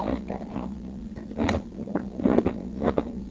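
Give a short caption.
Close-miked biting and chewing of refrozen shave ice: a long run of crisp, icy crunches.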